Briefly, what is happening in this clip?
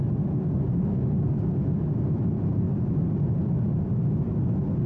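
Steady in-flight cabin noise of a Boeing 787-9 airliner: an even low drone of engines and rushing air, unchanging throughout.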